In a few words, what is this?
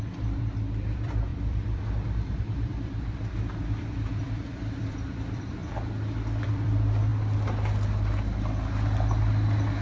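truck engine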